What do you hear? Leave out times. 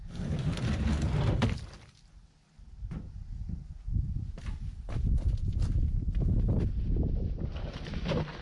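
A heavy maple log being levered and rolled off a pickup's tailgate onto wooden log skids: repeated loud wooden knocks and thuds with scraping and clatter between.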